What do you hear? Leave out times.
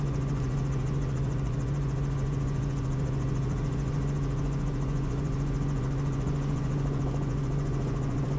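Helicopter in flight: a loud, steady drone of engine and rotors with a strong low hum and a few fainter steady whines above it.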